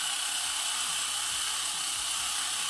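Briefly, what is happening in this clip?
Corded electric drill running steadily at speed, driving the blade of a blender cup fitted to its chuck as a homemade blender, blending a smoothie.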